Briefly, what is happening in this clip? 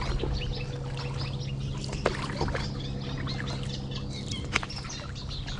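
Paddle strokes splashing and dripping water beside a stand-up paddle board, with birds chirping.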